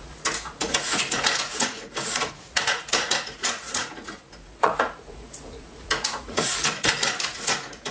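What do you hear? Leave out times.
Irregular clusters of sharp clicks, knocks and rubbing as a 20-gauge shotshell hull is handled and worked through a MEC 600 Jr reloading press to crimp it over a slug, over a faint steady low hum.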